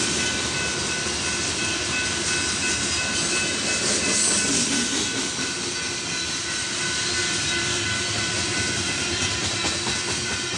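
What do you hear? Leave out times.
Freight train of tank cars rolling past close by: loud, steady wheel-on-rail running noise.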